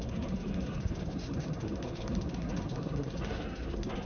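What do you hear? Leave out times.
EMD GP38-2 diesel-electric locomotive moving slowly, its two-stroke engine running with a steady drone.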